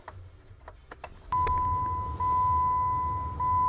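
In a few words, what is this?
car warning chime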